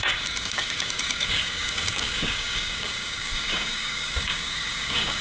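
OO gauge model Class 66 diesel locomotive hauling a test train along the layout track: a steady faint whine and hiss, with light irregular clicks from the running train and one sharper click about half a second in.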